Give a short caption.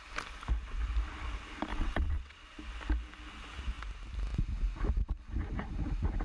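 Rushing water of a canyon waterfall and stream close to the camera, with low wind rumble and frequent handling knocks on the microphone.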